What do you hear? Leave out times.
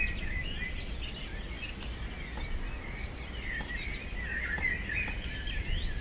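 Many small birds chirping and twittering without a break, over a low background rumble that swells a few times.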